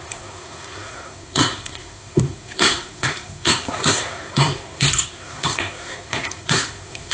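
Metal spoon clinking against a ceramic bowl while stirring beaten eggs into cooked potatoes. The sharp taps start about a second in and come about two or three a second.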